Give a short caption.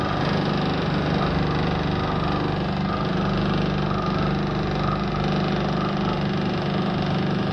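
Electric single-disc rotary floor scrubber running steadily: a constant motor hum with the brush scrubbing foamy cleaning solution into terracotta tiles.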